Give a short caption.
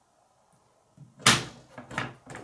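K'nex plastic rods and connectors being snapped together and handled against a wooden tabletop: scattered light clicks with a handful of louder knocks.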